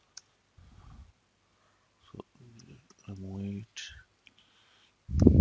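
Sparse clicks of computer keys and buttons as code is typed and an autocomplete suggestion is accepted. Near the end comes a louder low thud.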